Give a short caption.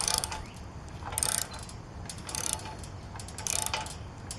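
Socket ratchet with a deep socket clicking in quick runs as its handle is swung back and forth, tightening the nut on a 3/8-inch carriage bolt through a steel gate hinge.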